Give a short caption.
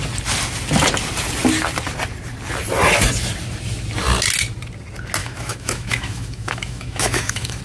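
A box cutter slitting the packing tape on a cardboard box in several short strokes, with the box being handled on a table.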